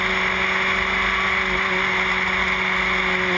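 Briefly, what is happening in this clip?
Onboard sound of a Van Diemen Formula Renault single-seater's engine running hard at high revs.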